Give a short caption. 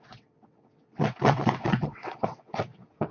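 A cardboard parcel being opened by hand: a run of short, irregular scrapes, rustles and knocks as the tape is cut and the box worked open.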